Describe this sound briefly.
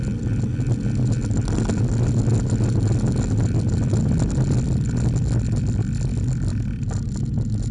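Diesel engine of a Seddon Atkinson lorry running close behind a bicycle, a steady low rumble mixed with road and wind noise.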